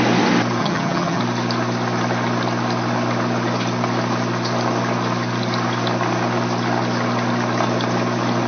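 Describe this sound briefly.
Water running and splashing steadily in a lab octopus tank, over a steady low hum.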